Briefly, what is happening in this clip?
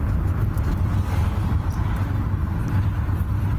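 Steady loud low rumble of wind and road noise in a moving car driven with its windows down.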